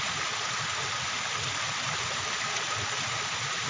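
Steady rush of running water, an even hiss with no separate splashes.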